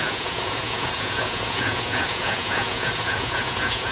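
Churros deep-frying in a pan of hot oil: a steady sizzling hiss with small, irregular bubbling pops, over a low steady hum.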